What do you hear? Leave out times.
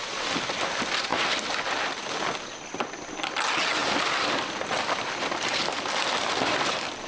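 Large fan palm leaves rustling and crackling as they are handled and shifted, a dense, irregular stream of crisp crackles.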